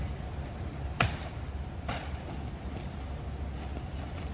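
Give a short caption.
Outdoor ambience in brush: a steady low rumble and a thin, steady high drone, broken by a few sharp snaps or clicks.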